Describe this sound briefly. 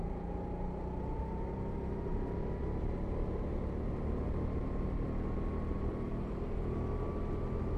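Racing kart engine at full throttle on a lap.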